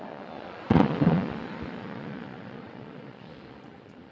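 Aerial fireworks shell bursting with a loud boom about a second in, a second bang just after it, then the sound fading away slowly.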